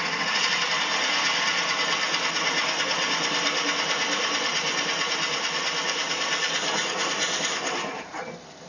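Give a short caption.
A 1-3/8 inch Forstner bit boring into a spinning cherry blank on a wood lathe: a steady, grinding cut.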